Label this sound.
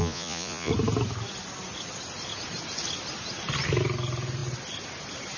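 lion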